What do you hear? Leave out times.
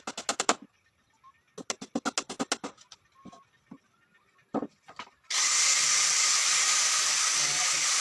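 A few short bursts of rapid clicking during woodworking on a plywood speaker box.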